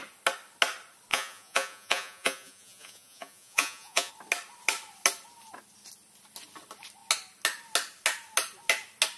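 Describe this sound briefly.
Hammer driving nails into the wooden frame of a quail cage.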